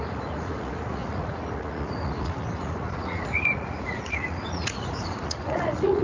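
Open-air rural ambience: a steady low background rumble with small birds chirping, a short run of chirps about three and a half seconds in.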